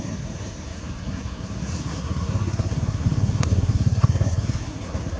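Low, evenly pulsing rumble of a small engine running, swelling about one and a half seconds in and easing off near the end, with a couple of faint clicks.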